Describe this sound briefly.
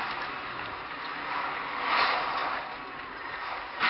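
Road and engine noise of a moving car.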